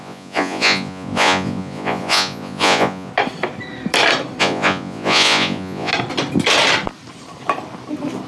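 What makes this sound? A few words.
knocking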